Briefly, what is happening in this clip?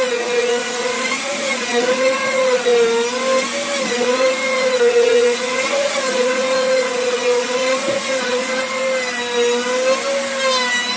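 Handheld electric router on a flattening sled, its bit cutting across walnut, cherry and maple end grain: a steady high whine that wavers up and down in pitch as the bit takes load on each pass.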